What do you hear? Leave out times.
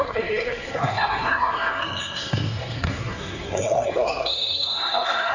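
Live gym sound of a basketball game: a basketball bouncing on the hardwood court amid indistinct players' voices, echoing in the large hall.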